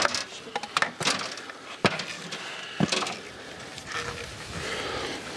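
Wall cladding being trimmed by hand at the top of the wall: an irregular series of sharp clicks and short crunching cuts, then a longer scraping stretch from about four seconds in.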